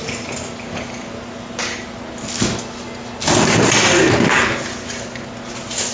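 Huffy children's bike being handled and set down on a workbench: a light knock, then about a second of clattering and rattling from the metal frame and plastic parts, about three and a half seconds in.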